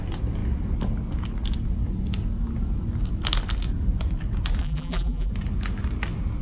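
Resin charm bracelet clicking as the wrist moves: hard resin quatrefoil charms, pearl beads and metal chain links tapping against each other in light, irregular clicks, with a denser cluster a little after three seconds in.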